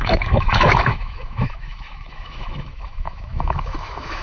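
Water splashing and sloshing in a shallow irrigation canal, heaviest in the first second, then quieter, irregular slops and trickling.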